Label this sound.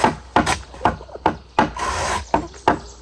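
knife chopping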